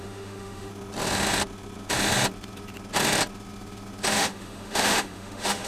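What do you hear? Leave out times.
Pillar drill motor started and stopped several times as holes are drilled through steel flat bar held in a machine vice, with short squeals from the bit cutting and a run of about six sharp surges as it bites.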